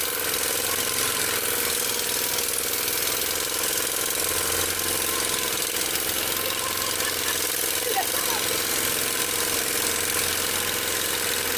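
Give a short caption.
Walk-behind tractor (motoculteur) engine running steadily while driving along a dirt track.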